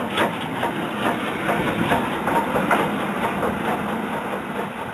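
Steam train running: BR Standard Class 4MT tank locomotive 80105 beats evenly, about two to three a second. The beats fade over the first three seconds into a steady running rumble.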